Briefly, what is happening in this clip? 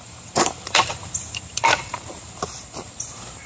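Split kindling sticks clacking together as they are dropped onto a pile: a few sharp wooden knocks.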